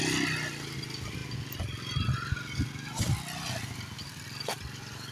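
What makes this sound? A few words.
bird wings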